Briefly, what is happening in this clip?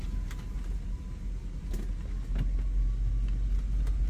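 Toyota LandCruiser 105 Series engine working at crawling speed on a steep, rutted 4WD track.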